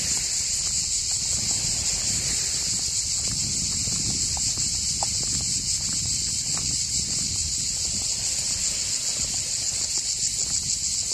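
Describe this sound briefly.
A chorus of cicadas in a steady, high-pitched, unbroken buzz, with footsteps on a road low underneath.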